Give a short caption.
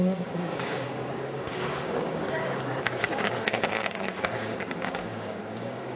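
Siren on a Land Rover course car: a fast yelp.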